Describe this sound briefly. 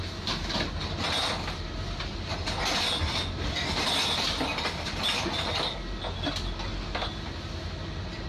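Lagoon 450 sailing catamaran under way in a choppy sea, heard from inside its saloon: a steady low rumble.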